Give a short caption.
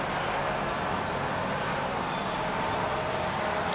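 Steady outdoor street noise, like road traffic, with no single clear event standing out.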